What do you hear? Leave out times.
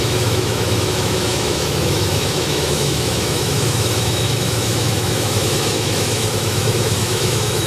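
A pair of GE/Wabtec AC44i diesel-electric locomotives working hard as they haul a loaded ore train up a grade, a steady low engine drone.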